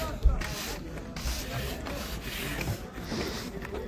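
Broom sweeping a dirt path, its bristles scraping in a series of short repeated strokes.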